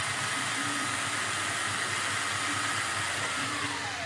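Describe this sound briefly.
Corded electric chainsaw cutting through a dry wooden stump, its motor running steadily in three stretches, the pitch sliding down as each cut ends.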